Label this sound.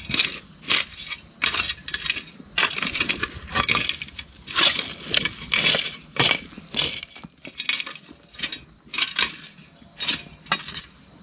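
clicks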